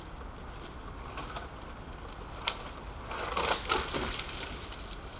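Wetterlings forest axe chopping once into a thin tree, a single sharp strike about halfway through, then about a second of crackling and rustling in dry leaves and twigs.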